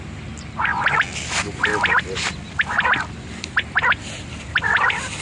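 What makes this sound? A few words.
quail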